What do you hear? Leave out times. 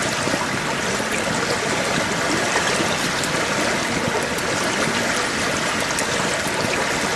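Steady outdoor hiss with a few light clicks and taps of split bamboo sticks being handled.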